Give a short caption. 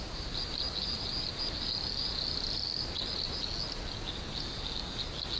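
Night chorus of crickets, a continuous high-pitched chirping trill.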